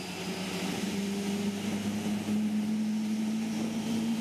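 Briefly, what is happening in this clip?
Boeing 777-300ER jet engines.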